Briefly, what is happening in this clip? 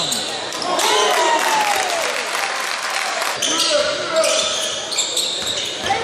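Live gym sound of a basketball game: a ball dribbled on a hardwood floor amid spectators' voices and short squeaky glides from the court.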